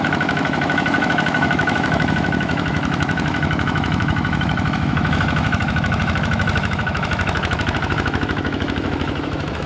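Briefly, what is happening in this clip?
Two-wheel walking tractor's single-cylinder diesel engine running hard with a rapid, regular chugging beat as it pulls a loaded trailer through deep mud.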